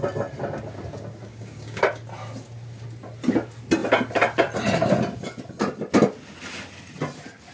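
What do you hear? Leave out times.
Hollow fired-clay bricks knocking and clinking against one another and on the brick floor as they are set down and laid in rows, a string of irregular sharp knocks.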